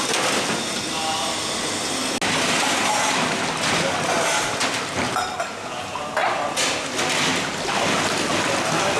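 Taps running and water splashing in stainless steel sinks as steel plates and bowls are rinsed and washed, with frequent metallic clinks of the dishes knocking together.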